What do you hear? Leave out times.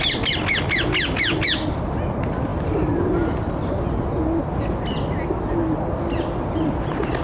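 Rose-ringed parakeets screeching in harsh, repeated calls.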